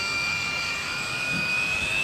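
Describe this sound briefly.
Hand-held electric polisher spinning a felt pad against glass. Its motor whines steadily and dips in pitch now and then.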